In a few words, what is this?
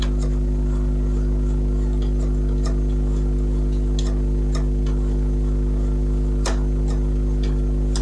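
copier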